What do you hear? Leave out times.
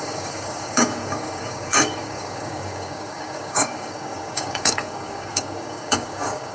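Steel spatula clinking and tapping against a steel kadai while lifting fried pakoras out of the oil: about ten short, sharp clicks at irregular intervals.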